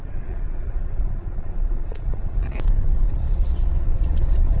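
Car running, heard from inside the cabin as a steady low rumble that grows louder about three seconds in, with a few faint clicks.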